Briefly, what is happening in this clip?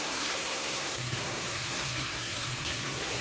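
Large pieces of meat sizzling and searing in hot oil, a steady hiss that swells several times.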